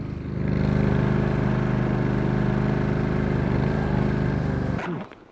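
Small engine running steadily, picking up a little about half a second in, then shut off about four and a half seconds in, its pitch dropping briefly as it dies.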